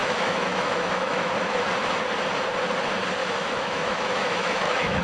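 Soyuz-2.1B rocket engines at ignition: a loud, steady rushing noise that holds evenly, with a deeper rumble swelling briefly near the end.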